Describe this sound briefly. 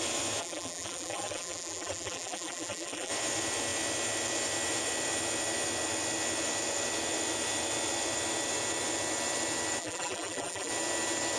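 Steady cabin noise inside a Boeing 737-800 climbing out after take-off: the CFM56-7B turbofans and the rushing airflow make an even hiss, with several faint steady whining tones over it.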